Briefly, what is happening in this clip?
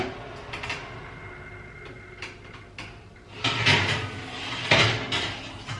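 Wall oven door opened with a couple of clicks.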